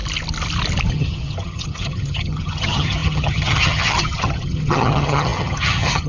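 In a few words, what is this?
water splashing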